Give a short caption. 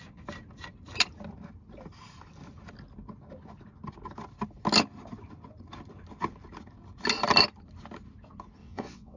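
Light metallic taps in short runs of four to six.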